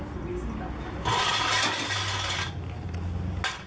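Street noise with a low steady engine hum. About a second in comes a loud hiss lasting a second and a half, and near the end a single sharp metal knock as aluminium scaffolding poles are handled on a truck deck.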